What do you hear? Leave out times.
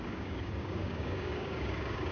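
Steady machinery drone: a held mid-pitched hum over a low rumble.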